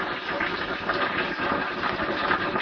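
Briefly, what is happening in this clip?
Steady crackling sizzle of hot frying oil as pan-softened onion and pepper are tipped out of the frying pan through a mesh strainer to drain off the oil.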